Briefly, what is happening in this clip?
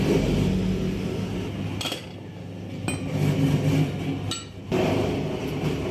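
Steel crankshaft parts and ball bearings clinking and knocking as they are handled and fitted, over a steady low mechanical hum.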